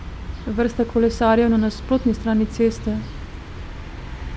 writing reading window, Karl Liebknecht Straße, Berlin, Germany - may 19 2013, 10:41